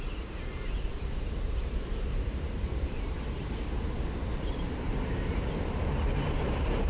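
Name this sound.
bird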